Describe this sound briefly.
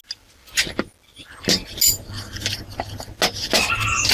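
Metal workshop handling noises.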